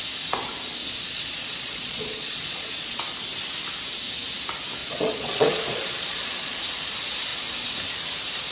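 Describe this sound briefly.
Food cooking on a stove: a steady hiss, with scattered light knocks and clinks of utensils and pots.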